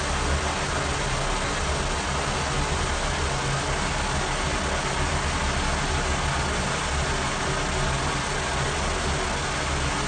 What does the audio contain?
Foley, Street, Ventilation, Hum 02
Ambience, Background, Foley, Hum, Recording, Street, Vent